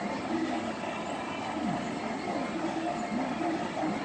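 Children's spinning fairground ride running: a steady mechanical clatter with a tone that wavers up and down.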